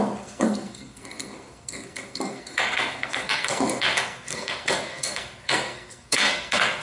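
A metal clamp being tightened by hand onto a plywood sheet: a run of short clicks and clinks, irregular and roughly every half second, as the screw handle is turned.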